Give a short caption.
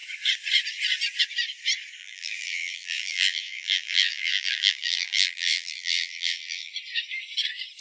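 A large flock of gulls and egrets calling over a tidal flat: a dense, continuous chatter of rapid, overlapping high calls.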